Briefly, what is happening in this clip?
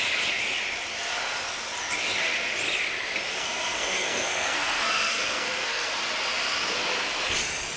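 Radio-controlled model touring cars running on the track: high-pitched motor whines that rise and fall as the cars speed up and slow down, over a steady rushing noise, with a few brief swells.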